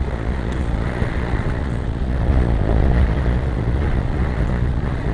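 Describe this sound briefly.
Steady wind noise buffeting the microphone of a camera moving along with a cyclist on a road, a continuous low rushing with no let-up.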